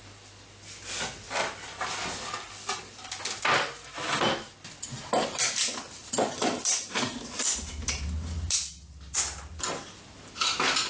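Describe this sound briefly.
Irregular knocks and clatters of wooden boards and hand tools handled on a workbench.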